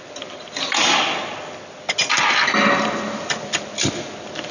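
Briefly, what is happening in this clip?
Handling noises: fabric rustling and scattered clicks and knocks, as a fire bowl in a metal stand is being lit.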